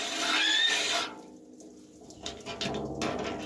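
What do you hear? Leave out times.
Andrus hand filer's file squealing against a steel tooth of a circular sawmill blade as the crank is worked.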